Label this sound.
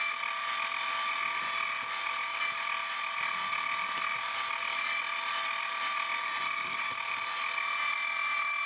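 drill press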